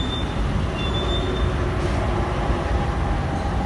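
Light-rail train running away along the track: a steady rumble with a faint whine.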